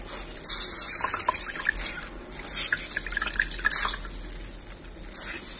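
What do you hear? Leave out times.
Sea moss drink trickling and dripping from a wrung dish towel into a plastic jug, the flow coming in uneven surges as the cloth is squeezed.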